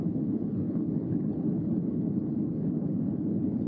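Steady cabin noise of a Boeing 737-400 in flight shortly after takeoff: its CFM56 jet engines and the rush of air over the fuselage, heard from a seat over the wing as a deep, even noise.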